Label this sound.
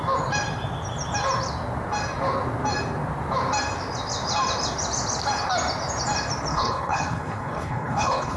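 goose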